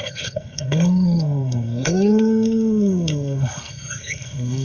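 An animal calling in long drawn-out calls that rise and then fall in pitch, three in a row. A single sharp click comes about two seconds in.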